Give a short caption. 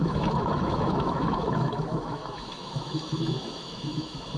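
Scuba diver breathing through a regulator underwater.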